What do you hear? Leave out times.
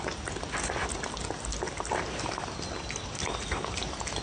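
Dog eating a wet mash of pollack, egg yolk and radish soup from a wooden bowl: irregular wet smacking, lapping and chewing clicks.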